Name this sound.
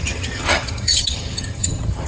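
hand tools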